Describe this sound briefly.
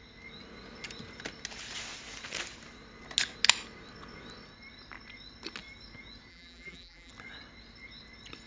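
Steady chirping night chorus with a repeating trill, broken by scattered clicks and knocks.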